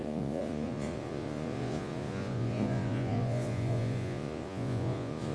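Steady low hum of a Garaventa gondola station's drive machinery, with a few faint clicks, under the indistinct voices of people around.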